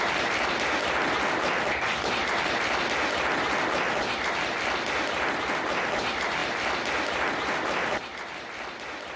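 Audience applauding with steady clapping, which drops to a quieter level about eight seconds in.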